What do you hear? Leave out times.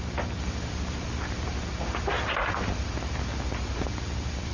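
Steady hiss and low hum of an old film soundtrack.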